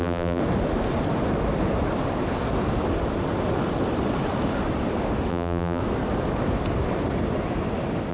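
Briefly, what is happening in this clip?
Rough inlet water rushing and breaking around a motor yacht's hull and wake, with wind buffeting the microphone and the boat's engines running underneath as a steady rumble.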